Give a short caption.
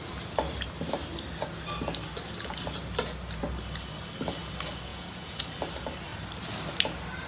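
Eating sounds of people chewing rice and curry eaten by hand, with many small scattered clicks and scrapes of fingers on metal plates, over a steady low hum.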